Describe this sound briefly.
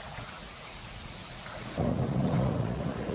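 Rolling thunder rumbling several times over a steady rain hiss.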